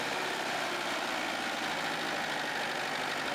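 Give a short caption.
UAZ four-wheel-drive's engine running under load as it drives through deep mud, its pitch rising and falling as the throttle is worked.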